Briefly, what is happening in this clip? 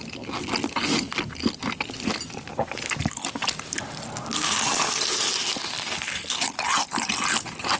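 Close-miked crunching and chewing of BHC cheese balls, deep-fried balls with a crisp glutinous-rice shell and a cheese filling.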